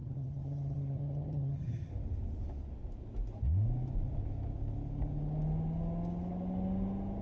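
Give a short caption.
Corvette Stingray's LT1 V8 heard from inside the cabin, its revs climbing and dropping again and again as it pulls through the gears.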